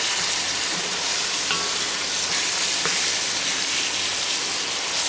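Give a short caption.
Chopped tomatoes, onions and spices sizzling in hot oil in a pot as they are stirred with a wooden spatula: a steady frying hiss with a few faint scrapes of the spatula.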